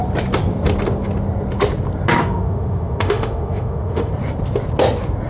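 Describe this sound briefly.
Irregular metal clicks and knocks as parts of an AAM 11.5-inch rear axle differential are handled.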